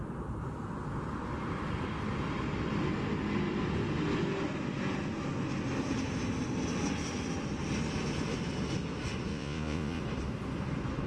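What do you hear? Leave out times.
Airbus A330-900neo's Rolls-Royce Trent 7000 turbofans at takeoff thrust, growing steadily louder as the airliner rolls down the runway and climbs out.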